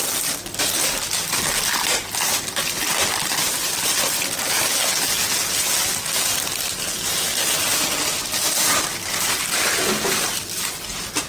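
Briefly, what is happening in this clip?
Plastic packaging crinkling and rustling as vacuum cleaner parts are unwrapped and handled, with many sharp clicks of hard plastic parts.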